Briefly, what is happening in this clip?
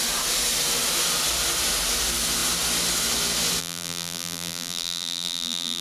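CNC milling machine taking heavy cuts in metal with an end mill: a steady high whine over several steady lower cutting tones as the cutter chews out chips.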